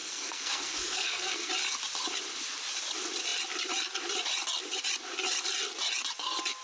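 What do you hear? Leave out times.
Pork trotters sizzling as they fry in a pan, with the repeated scrape and clatter of stirring.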